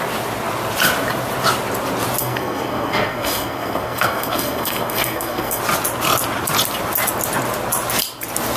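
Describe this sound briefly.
A beagle and a cat play-fighting: scuffling, scratching and clicking as they tussle.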